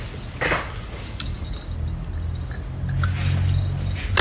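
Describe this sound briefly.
Irregular clicks, taps and light clinks of small metal fittings and glass pieces of a mosaic lamp being handled and fitted together.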